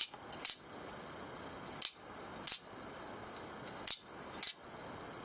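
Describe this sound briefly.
Scarab D/E 2704 out-the-front automatic knife being worked repeatedly, its spring-driven double-edged blade snapping out and back.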